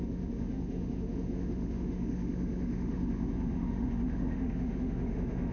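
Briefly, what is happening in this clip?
LS-swapped V8 engine in a 1962 Lincoln Continental idling as the car creeps slowly along.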